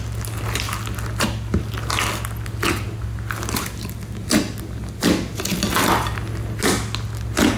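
Hands squeezing and kneading a big mass of glossy slime mixed with small beads, giving sticky crackles and pops at irregular intervals, with several louder pops in the second half.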